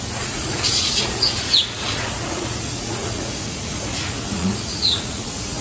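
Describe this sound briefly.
Woodmaster five-axis CNC machining centre milling a curved wooden chair backrest: steady spindle and cutting noise over a low hum, with a few brief high squeaks that drop in pitch.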